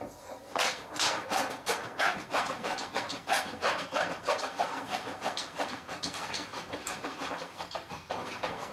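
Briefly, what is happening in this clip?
Thin sheet metal being cut with hand tin snips.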